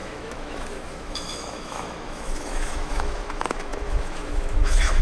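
Freshly sharpened figure skate blades gliding and scraping on rink ice, with two hissing scrapes and a sharp click about three and a half seconds in, over a low rumble that builds from about halfway through.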